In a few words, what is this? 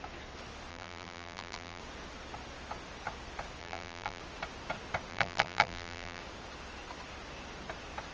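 tapping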